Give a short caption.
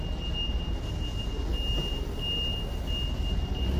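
LPG-powered STILL forklift's engine running under load as it backs away carrying a pallet.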